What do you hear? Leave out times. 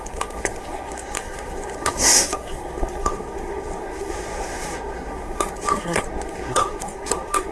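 Mukbang eating sounds: a metal spoon and ladle clinking and scraping against a stainless steel pot and bowl, with several short slurps of stew. A steady low hum runs underneath.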